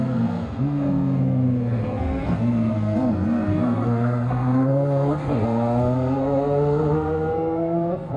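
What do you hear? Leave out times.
Race car engines revving hard on a circuit, the pitch climbing and dropping again and again with throttle and gear changes as cars come through a corner.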